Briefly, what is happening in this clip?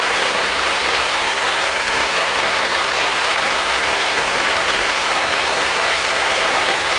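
Steady rain: an even hiss.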